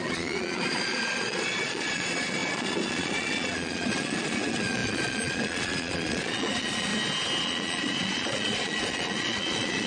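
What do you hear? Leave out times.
Handheld electric paddle mixer churning thick cement mortar in a drum.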